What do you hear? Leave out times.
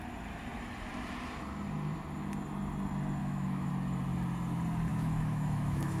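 Car with its muffler deleted.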